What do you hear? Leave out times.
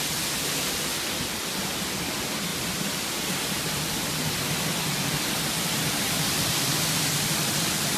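Waterfall: a loud, steady rush of falling water.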